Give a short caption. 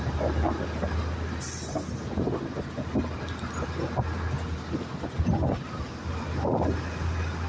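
Riding in a moving road vehicle.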